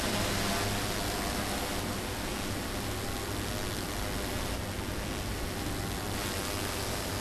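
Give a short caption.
Steady hiss-like background noise with a faint low hum underneath and no distinct events.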